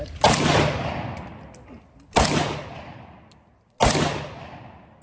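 Century Arms Draco AK-47 pistol in 7.62×39 fired in single shots: three loud reports about two seconds apart, each trailing off over about a second, with a fourth starting right at the end.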